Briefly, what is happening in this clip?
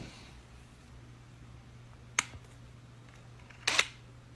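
A spoon tapping against a plastic powder tub and a cup.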